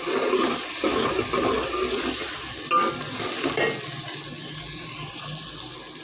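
Sliced onions and green chillies frying in oil in a metal pot, sizzling steadily, while a metal ladle stirs and scrapes them, knocking sharply against the pot three times. The stirring stops a little past halfway, leaving only the sizzle.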